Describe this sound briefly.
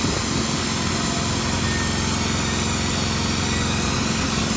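Air-powered grinder running against a rusty steel forklift wheel rim, cleaning the rust and dirt out of the lock-ring groove: a steady whine with a harsh scraping hiss.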